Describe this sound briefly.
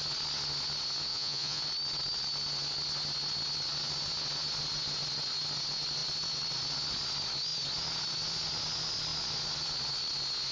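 Small quadcopter drone's motors and propellers running steadily, picked up by the drone's own camera: a high-pitched whine that wavers slightly in pitch, over a low hum and hiss.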